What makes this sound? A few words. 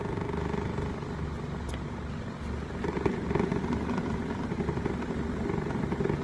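car engine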